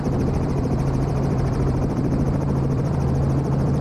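2005 Robinson R44 Raven II helicopter running on the ground, heard from inside the cockpit. Its six-cylinder piston engine and turning rotor make a steady low drone with a fast, even pulsing on top.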